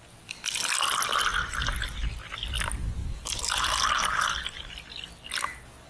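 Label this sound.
liquid pouring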